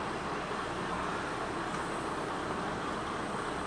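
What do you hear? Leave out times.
Kiha 200 diesel railcar running along the line: a steady rumble of wheels on rail and engine, with no distinct beat of rail joints.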